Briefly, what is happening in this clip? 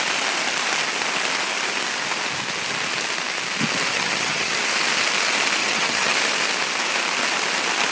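Very heavy rain pouring down and splashing on pavement and roofs in a steady, dense hiss, with a few brief low rumbles on the microphone.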